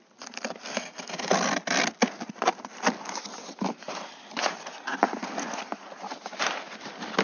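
A cardboard shipping box being opened and the crumpled packing paper inside rustled and pulled about: a continuous run of irregular crinkles, scrapes and sharp snaps.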